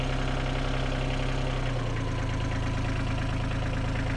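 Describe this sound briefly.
Isuzu 3LD1 three-cylinder diesel engine idling steadily just after a cold start, not yet at operating temperature.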